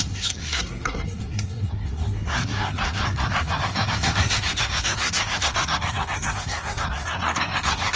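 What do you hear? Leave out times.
Handheld bristle brush scrubbing a carpeted car floor mat wet with spray cleaner, in quick, even back-and-forth strokes.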